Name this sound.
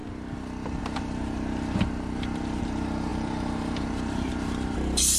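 steam cleaner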